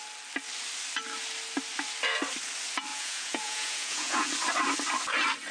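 A long metal ladle stirring and scraping spice powders into onion paste in a large metal kadai, over a steady frying sizzle as the masala fries in oil. Several times the ladle knocks the pan, leaving a short ringing tone, with bursts of scraping in the second half.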